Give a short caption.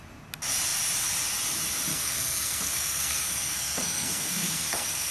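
Compressed air hissing steadily out through a pressure regulator wound anti-clockwise, letting the air out of an inflated rubber pipe-patch packer so it deflates.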